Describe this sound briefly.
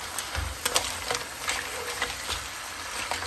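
Razor clams and their garlic butter sauce sizzling steadily in a pan over high heat as they are stir-fried, with scattered clicks and knocks of the spatula and shells against the pan.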